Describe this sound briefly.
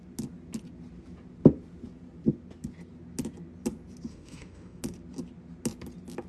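A small shard tapped against a yellow-green glassy stone sold as an 'angel chime', giving about a dozen sharp, glassy clinks at irregular intervals, several of them ringing briefly. The piece is called an angel chime because it sings when struck. A faint steady hum lies underneath.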